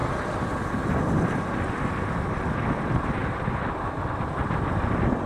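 Steady wind rush on the microphone of a moving motorcycle, with the motorcycle's engine and road noise running beneath it.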